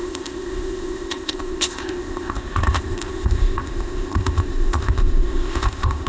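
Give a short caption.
Typing on a computer keyboard.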